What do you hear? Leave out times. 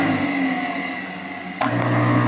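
Repaired 1 hp single-phase submersible pump motor running on test with a steady electric hum.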